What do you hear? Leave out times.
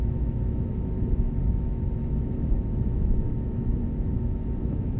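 Airliner cabin noise inside an Airbus A321neo taxiing at night. Its Pratt & Whitney PW1100G geared turbofans run at idle, giving a steady low rumble with a few held tones over it.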